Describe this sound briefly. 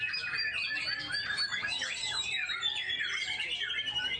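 White-rumped shamas (murai batu) singing continuously, overlapping whistles, trills and harsh chatter.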